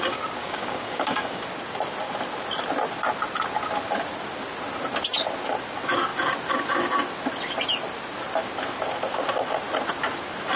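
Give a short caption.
Lovebirds in a nest box: faint quick runs of soft ticking chatter.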